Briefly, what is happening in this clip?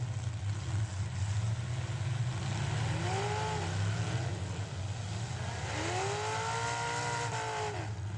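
Engines of several demolition derby vehicles running together with a steady low rumble.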